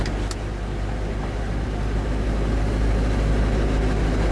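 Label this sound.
vehicle engine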